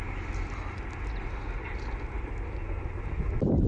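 Steady low outdoor rumble beside the railway tracks, with no distinct event in it. Near the end it cuts abruptly to a louder, deeper rumble.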